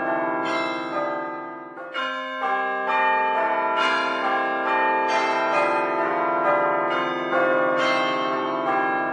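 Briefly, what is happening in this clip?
Church bells ringing a peal, many bells struck in quick succession with their tones overlapping.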